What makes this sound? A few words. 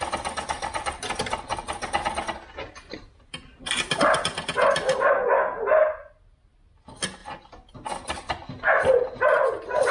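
ratchet wrench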